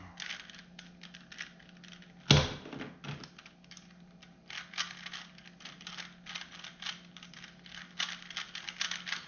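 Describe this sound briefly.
Plastic 3x3 Rubik's cube being turned fast by hand.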